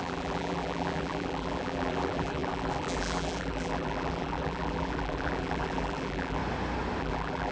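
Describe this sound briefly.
Steady diesel drone of semi trucks running in a truck stop lot.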